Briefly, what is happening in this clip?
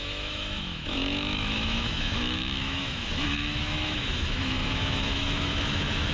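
Dirt bike engine heard from the rider's position.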